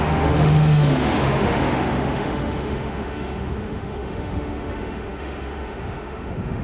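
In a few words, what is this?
car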